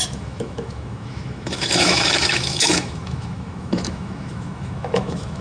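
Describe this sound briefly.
Brake caliper piston being wound back in with a screw-type brake pad clamp tool, metal on metal. Two short scraping bursts.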